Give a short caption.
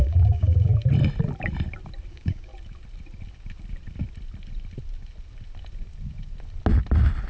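Water sloshing and gurgling around an underwater camera, coming in surges, with a few sharp knocks.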